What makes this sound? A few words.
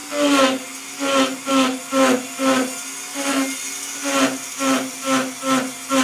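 rotary tool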